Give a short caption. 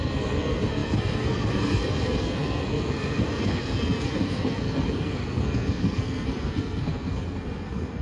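Chu-Kuang express passenger coaches rolling past on the track beside the platform.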